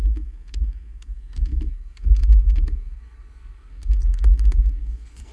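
Typing on a computer keyboard: a run of quick key clicks, broken by several louder low rumbles about a second in, in the middle and near the end.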